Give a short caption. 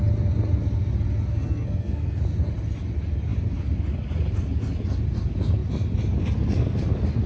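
Diesel freight locomotives rumbling past, the lead unit sounding its horn.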